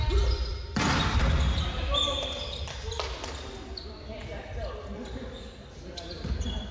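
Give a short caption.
A volleyball being struck again and again during a rally in a gymnasium, with sharp hits of the ball ringing in the hall among the players' shouts and calls.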